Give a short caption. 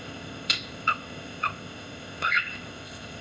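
Albino pearl cockatiel giving short, scattered chirps and whistled calls that slide up and down in pitch, about eight in all.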